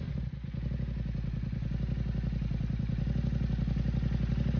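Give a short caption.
2022 Yamaha MT-07's parallel-twin engine idling through an Akrapovic carbon slip-on exhaust while warming up, with a couple of short throttle blips.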